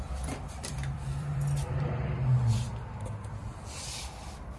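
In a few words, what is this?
handling noise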